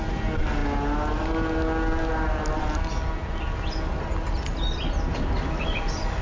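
A distant engine drones steadily, dips in pitch about half a second in, then fades out a little past the middle. Short bird chirps follow in the second half over a low outdoor rumble, with a soft knock about half a second in.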